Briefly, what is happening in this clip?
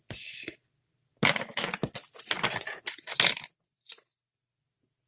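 Hand-work noise from polymer clay sculpting: scattered clicks and taps of tools and clay on the work surface.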